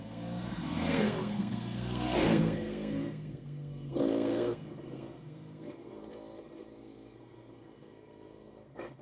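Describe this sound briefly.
An engine.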